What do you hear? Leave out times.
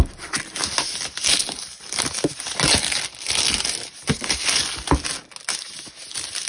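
Packaging wrap being torn open and crumpled by hand to free a notebook.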